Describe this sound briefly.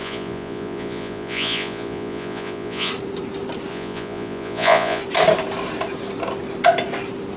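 Tennis racquet being strung on a stringing machine: soft swishes of string drawn through the frame.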